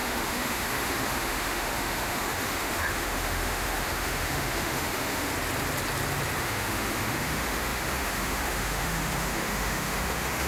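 Heavy storm rain falling steadily on a flooded street, a constant even hiss.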